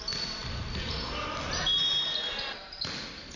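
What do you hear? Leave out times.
Indoor volleyball rally in a gym: sharp slaps of the ball off hands and arms, short high sneaker squeaks on the hardwood floor, and players' shouts, all echoing in the large hall.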